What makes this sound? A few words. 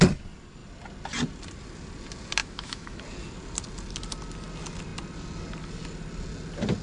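impact driver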